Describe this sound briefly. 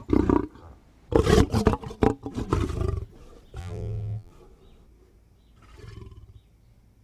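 A lion growling over its kill in loud, rough, pulsing bouts.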